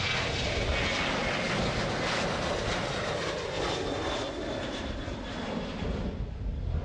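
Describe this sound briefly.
Boeing 737-800's CFM56-7B jet engines at takeoff power as the airliner rolls, lifts off and climbs out.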